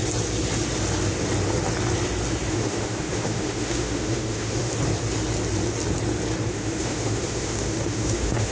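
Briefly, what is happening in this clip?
Wheat-flour bhatura deep-frying in hot oil.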